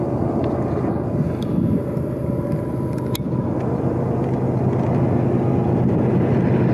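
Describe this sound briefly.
Union Pacific diesel-electric freight locomotives approaching.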